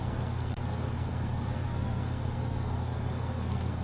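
Steady low hum under an even hiss of background noise, with a few faint clicks.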